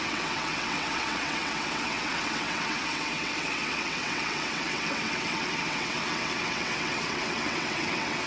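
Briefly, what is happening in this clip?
Large log band saw running steadily and sawing through a log as it is fed along the carriage, a continuous machine noise with a steady high tone over it.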